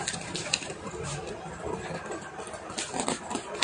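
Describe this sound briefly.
A sheet of paper rustling and crinkling as it is folded and creased by hand, with scattered sharp crackles.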